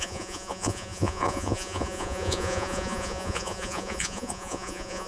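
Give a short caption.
Close-up eating sounds of someone biting and chewing a chicken leg piece and biryani.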